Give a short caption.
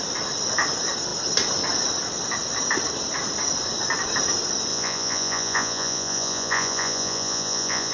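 Steady, high-pitched chorus of night insects, with scattered faint light clicks and crackles throughout.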